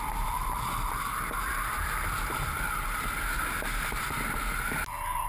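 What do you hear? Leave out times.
Wind and water rushing over an action camera on a pole as a kiteboard skims through choppy water, with scattered short knocks and splashes.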